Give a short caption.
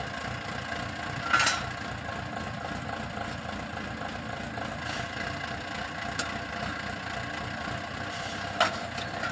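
Crash barrier post driver's engine running, with a couple of single metal clanks.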